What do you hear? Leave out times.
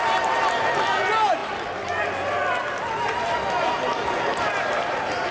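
Arena crowd noise after a boxing decision: many voices shouting and cheering at once.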